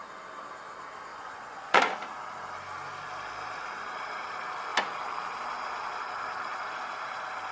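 A stainless-steel bowl clanks down into a steamer, ringing briefly, and a second, sharper click follows about three seconds later, over the steady hiss of the steamer.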